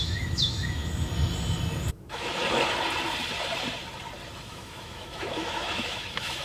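Recorded nature-sound tracks from the Genesis GV80's built-in ambient-sound feature, playing through the cabin speakers. For about three seconds birds chirp in a repeating falling call over a low rumble. The sound then cuts to calm sea waves washing in and out, swelling twice.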